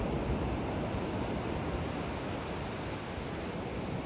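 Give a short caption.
Ocean surf crashing on a beach.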